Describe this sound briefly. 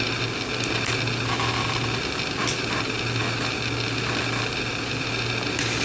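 Small pet nail clippers snipping a kitten's claws: a few sharp clicks.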